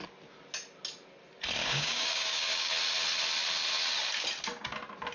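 Cordless power ratchet running for about three seconds, spinning a 12 mm bolt off at the exhaust header, after a few short clicks.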